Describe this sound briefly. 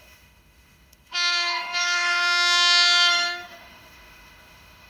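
A WAP-5 electric locomotive's horn sounding two long blasts.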